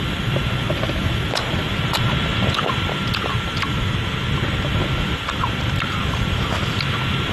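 Scattered light clicks and crackles of crisp roasted scorpions being handled in a coconut-shell bowl, about one every half second to second, the sharpest near the end, over a low steady rumble.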